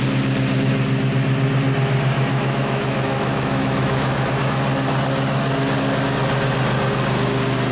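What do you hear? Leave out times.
Gravely zero-turn riding mower's engine running steadily as the mower cuts thick grass, a continuous low drone with small rises and falls in level as it works across the lawn.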